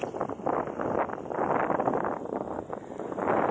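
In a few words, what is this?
wind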